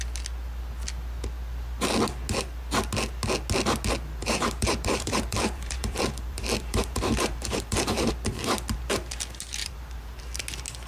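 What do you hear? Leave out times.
Ballpoint pen writing on paper: quick scratchy strokes in bursts, with short pauses between them, over a steady low hum.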